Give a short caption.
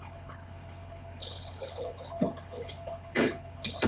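Heavy machinery working scrap cars. Several loud metal knocks and clanks come first.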